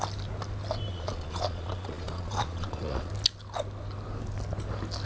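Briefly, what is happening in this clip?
Close-up eating sounds of people eating fish, prawns and rice by hand: irregular chewing, crunching and wet smacks, with fingers working food on steel plates. A steady low hum runs underneath.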